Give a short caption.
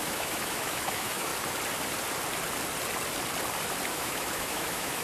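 Bronze duck water fountain: falling water splashing with a steady, even rush.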